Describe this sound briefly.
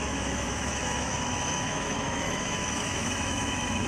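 A rail vehicle running steadily.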